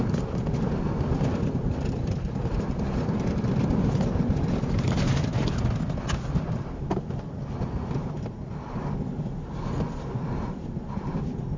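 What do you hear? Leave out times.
Mack semi-truck's diesel engine running as the truck rolls slowly, heard from inside the cab as a steady low rumble.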